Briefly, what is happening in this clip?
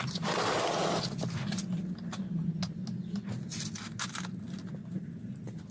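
Hands handling plastic stacking planter pots and drip tubing: scattered light clicks and taps.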